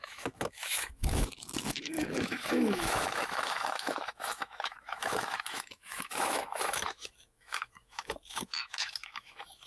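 Crumpled paper packing being handled and rummaged, giving an irregular crinkling and rustling with sharp crackles. It thins out to a few scattered crackles near the end.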